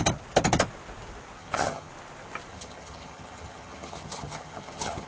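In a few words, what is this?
hammer drill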